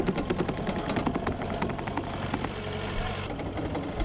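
Wacker Neuson compact track loader's diesel engine running, with rapid rattling clicks and knocks from the machine laid over the engine.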